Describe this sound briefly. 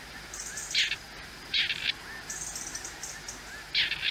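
Grey partridges calling.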